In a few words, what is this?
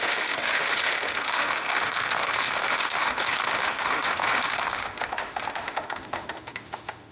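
spoon stirring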